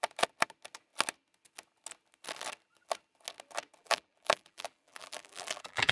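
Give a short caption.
Plastic Lego Technic parts clicking and tapping as they are handled and fitted by hand.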